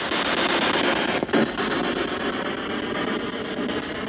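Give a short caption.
Spirit box (radio-sweep ghost box) hissing with static as it scans through radio stations.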